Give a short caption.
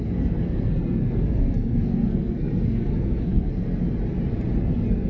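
Steady low rumble of a car's engine and tyres on the road, heard from inside the cabin while driving at a constant pace.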